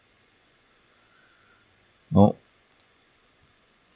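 Two quick computer mouse clicks, a split second apart, about three seconds in, just after a short wordless hum of the voice. The rest is near silence in a small room.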